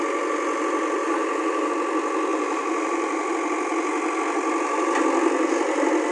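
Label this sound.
backhoe loader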